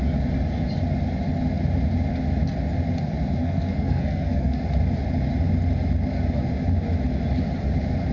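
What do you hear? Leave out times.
Steady low rumble inside the cabin of a Boeing 737-800 holding still on the ground, its CFM56 jet engines idling, with a faint high steady whine on top.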